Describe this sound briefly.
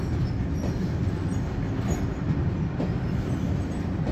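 Freight train of sliding-wall covered wagons rolling past close by, a loud steady rumble of wheels on rail with scattered clicks.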